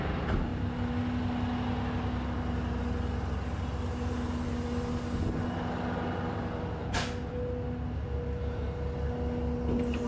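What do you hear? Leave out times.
Heavy diesel tow truck running on the road, a steady low engine drone.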